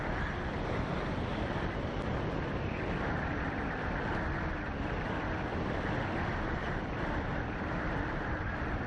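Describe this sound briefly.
Steady wind rush over the onboard camera of an Easystar 2 RC plane gliding with its motor throttled back, buffeting the microphone.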